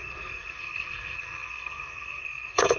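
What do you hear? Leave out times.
A steady high-pitched insect drone, like crickets.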